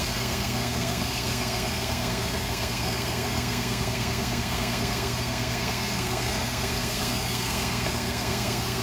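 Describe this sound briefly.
Tormach AF50 horizontal bandsaw running steadily, its blade cutting through a 3-inch square aluminum bar.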